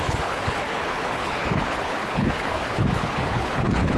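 Steady wind noise on the microphone, with a few short, dull low thumps in the second half.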